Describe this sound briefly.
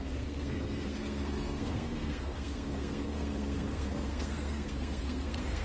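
Side-by-side UTV engine running under way, its note rising and falling several times with the throttle over a steady rushing noise.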